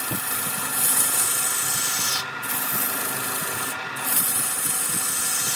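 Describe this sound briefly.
Wood lathe running with a tool or abrasive held against the spinning wood: a steady rasping hiss broken by many short breaks where the contact lifts off.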